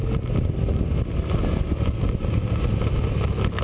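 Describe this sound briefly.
Sport motorcycle engine running at track pace, its revs climbing and dropping through gear changes, under heavy wind rush on the bike-mounted camera.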